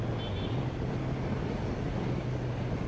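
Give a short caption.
Kawasaki Z1000SX inline-four motorcycle engine running under way, heard from the saddle with wind and road noise on the camera mic.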